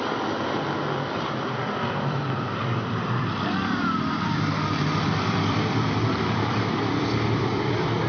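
Pack of hobby stock race cars running at speed on an oval track, their engines loud and steady, growing louder about three seconds in as the field comes past.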